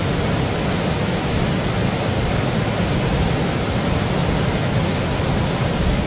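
Floodwater rushing out through a row of open dam spillway gates: a steady, even rush of white water, fading out near the end.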